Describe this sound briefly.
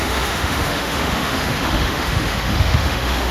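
Wind blowing across the microphone: a steady hiss over a low, unsteady rumble.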